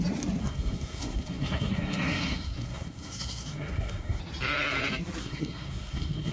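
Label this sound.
sheep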